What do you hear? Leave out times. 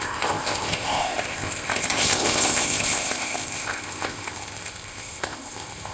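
Mountain bike riding over rough trail.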